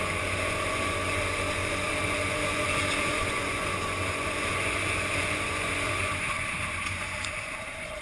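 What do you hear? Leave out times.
Go-kart engine at racing speed from the driver's seat, its note rising and falling with the throttle.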